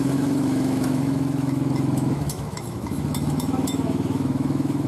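A small engine running steadily close by, easing off about two and a half seconds in and then picking up again. Light crackles of oil frying in a pan sound over it.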